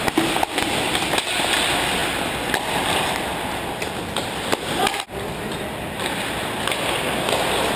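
Ice hockey skates scraping and carving across the ice, with many sharp clacks of sticks and puck.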